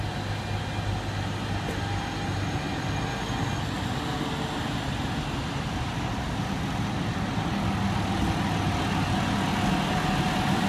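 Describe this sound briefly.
Alstom Régiolis regional multiple unit pulling out of the station: a steady low running hum growing louder, with a faint whine rising in pitch as it gathers speed.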